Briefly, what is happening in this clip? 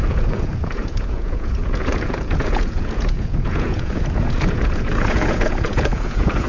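Mountain bike descending a bike-park trail: tyres rolling over dirt and rocks with constant rattling knocks from the bike, over a low rumble of wind on the camera's microphone.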